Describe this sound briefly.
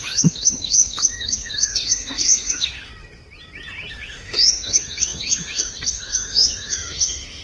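Several birds singing.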